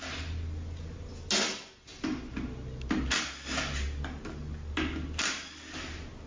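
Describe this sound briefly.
Tools at work taking the top cover off a Honda 5-speed automatic transmission.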